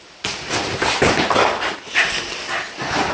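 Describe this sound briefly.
Dogs at play.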